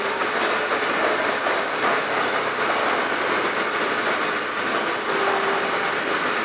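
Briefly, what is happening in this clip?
Vibratory bowl feeder with a machined stainless-steel bowl and a linear vibrator running steadily. Tiny 2 mm by 6 mm pins make a continuous dense rattle as they are shaken along the bowl's spiral track and the feed chute, over a faint steady hum.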